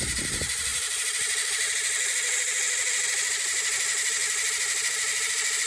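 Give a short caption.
Old fishing backing line running off a reel as it is pulled off by hand for re-spooling: a steady whir with a high hiss.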